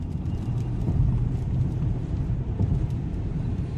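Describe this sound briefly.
Steady low road and engine rumble inside a car driving on a wet highway, with light rain tapping on the windshield and a couple of brief louder swells.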